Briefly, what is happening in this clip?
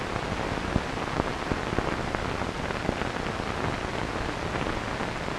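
Steady faint hiss with scattered small crackles and clicks: the empty soundtrack of a silent amateur film transfer, with no sound of the trains themselves.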